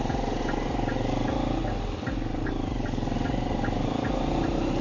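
A motor vehicle's engine running steadily close by, with a faint regular ticking about twice a second.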